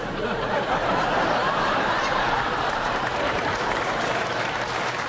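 Studio audience laughing and applauding, swelling about half a second in and holding steady.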